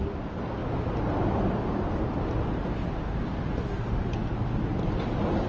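City street ambience: a steady rumble of road traffic with faint voices of passers-by in the background.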